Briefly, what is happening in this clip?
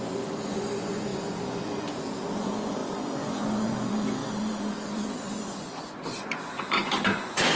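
Steady background hum.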